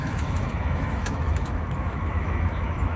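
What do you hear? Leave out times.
Outdoor ambience.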